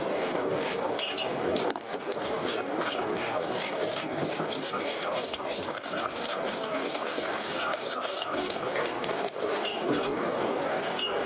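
Metal spoon stirring and clinking against a stainless steel milk pitcher, mixing powdered chai base into hot milk, over a steady background of crowd chatter.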